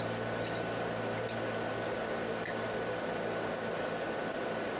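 A few faint, scattered clicks and light taps from handling and placing small paper cut-outs while gluing, over a steady low hum.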